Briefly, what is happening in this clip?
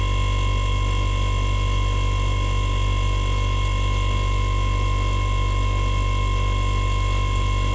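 Steady, quiet low hum with faint high steady tones, with no starting, stopping or change in it.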